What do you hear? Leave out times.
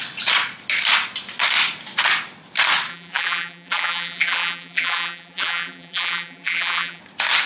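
Dried seasoning being crushed by hand over a whole fish.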